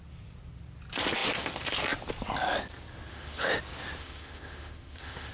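Rustling of winter clothing with clicks and knocks of ice-fishing rods being handled on the ice, as a second rod is snatched up during a bite on two lines. It starts about half a second in as a busy burst, with another short flurry in the middle.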